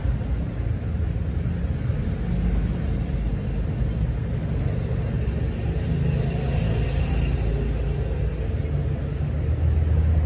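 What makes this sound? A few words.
background rumble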